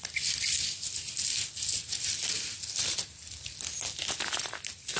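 Rustling and crackling, with a run of sharp clicks and snaps in the second half.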